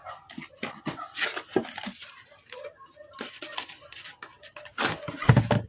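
Rustling and crinkling of a cardboard box and a wrapping bag being handled while a guitar effects pedal is unboxed, in short irregular bursts. A louder burst of rustling with a low thump comes a little past the middle.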